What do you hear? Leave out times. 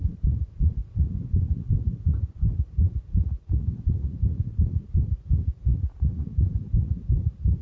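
Heartbeat picked up through a stethoscope chest piece pressed hard against the chest: a continuous run of short, low beats following close on one another, from a heart the uploader labels as having an arrhythmia.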